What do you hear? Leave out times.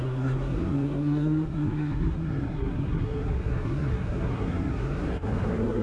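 Kawasaki Z1000's 1043 cc inline-four engine running under load while riding.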